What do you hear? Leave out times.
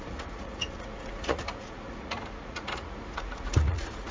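Screwdriver work on the metal stand hinge of a Dell Inspiron 3475 all-in-one: scattered small clicks.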